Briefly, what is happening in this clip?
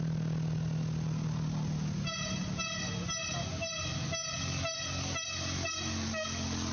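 A motor vehicle engine running, its pitch slowly rising and falling.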